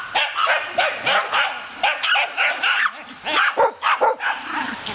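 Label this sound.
dog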